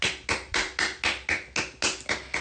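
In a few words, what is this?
hand clapping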